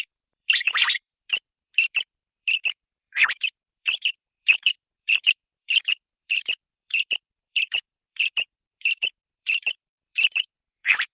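Common quail calling: short, sharp notes repeated evenly about one and a half times a second, some of them doubled, with silence between.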